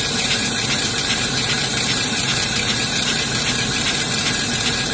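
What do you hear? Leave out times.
Laser engraver raster-engraving a photo into plywood, its head shuttling rapidly back and forth: a steady mechanical whir and hiss from the machine, with a faint steady high tone over it.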